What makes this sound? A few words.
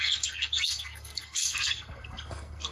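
budgerigar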